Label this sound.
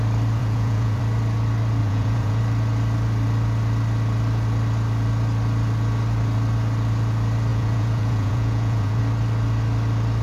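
drain jetter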